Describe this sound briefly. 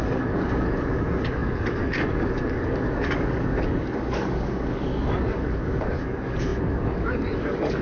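Steady low rumble of a boat's engine running, mixed with wind and water noise, with a few light clicks and knocks.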